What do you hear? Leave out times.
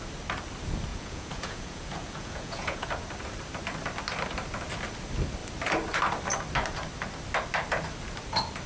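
Protective plastic cover being peeled off a new LED light fixture.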